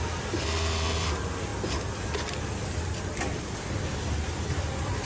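Industrial lockstitch sewing machine running a short burst of stitches about a second in, then a few sharp clicks, over a steady low hum.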